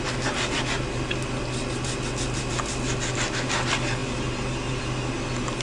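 Chef's knife sawing through a seared beef steak on a plastic cutting board: faint repeated scraping strokes, with light taps as the blade meets the board.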